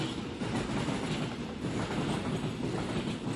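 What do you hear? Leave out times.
Container freight train hauled by a Captrain E494 electric locomotive passing through the station.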